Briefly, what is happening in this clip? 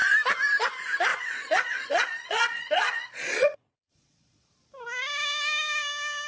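Cat vocalising mixed with laughter: a wavering yowl.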